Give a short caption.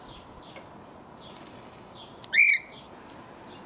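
Cockatiels calling.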